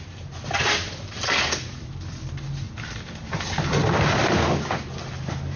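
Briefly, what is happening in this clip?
Printed vinyl wrap being peeled by hand off a 2016 Chevrolet Express van's painted door and side panel, in irregular pulls, each a short burst of tearing noise.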